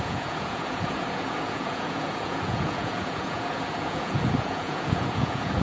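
Steady background hiss of room noise, with a few faint low bumps in the second half.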